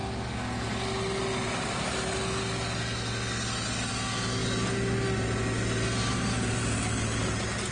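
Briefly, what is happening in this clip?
Kubota U-30 mini excavator's diesel engine running steadily under hydraulic load, with a whine that comes and goes as the upper structure swings on its slewing ring.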